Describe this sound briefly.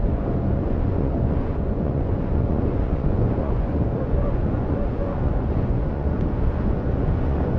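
Yamaha FZ-07's parallel-twin engine accelerating through the gears.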